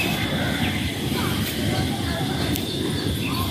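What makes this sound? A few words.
outdoor ambience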